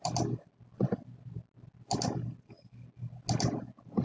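Computer mouse button clicks: three sharp double clicks spaced about a second and a half apart, with a duller single knock between the first two.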